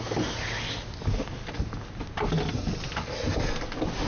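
Handling and movement noises as a person sits down at a table in a small camper: a soft rustle for about the first second, then several separate knocks and clicks, the sharpest about two and a half seconds in.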